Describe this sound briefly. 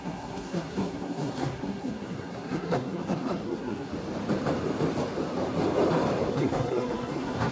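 Seoul Metro electric subway train running past close by, its wheels clacking over the rail joints in quick irregular runs.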